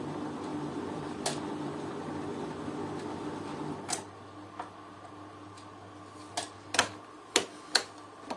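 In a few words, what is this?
washing machine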